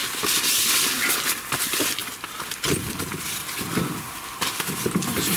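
Closed-cell foam sleeping pad (Therm-a-Rest Z Lite Sol) being unfolded and laid out on a fabric camp cot, its accordion folds rustling and scuffing, loudest about half a second in, then pressed and smoothed flat with lower scuffing sounds.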